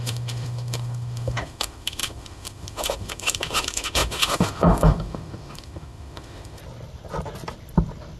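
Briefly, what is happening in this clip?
Handling of a plastic-wrapped block of cheese wax.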